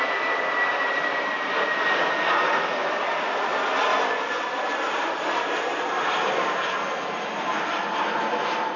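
Twin-engine jet airliner of the Airbus A320 family (Eurowings) climbing out after takeoff: a steady jet engine roar with a high whine that slowly drops in pitch as it passes.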